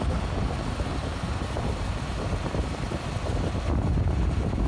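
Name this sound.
tractor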